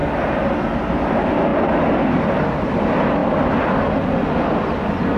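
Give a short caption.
Jet airliners on final approach passing overhead: a steady rush of turbofan engine noise.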